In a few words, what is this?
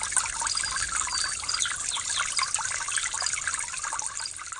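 water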